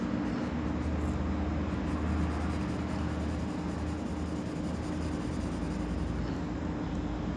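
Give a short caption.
Pencil scratching on drawing paper in repeated short strokes as owl feathers are shaded, over a steady low background hum.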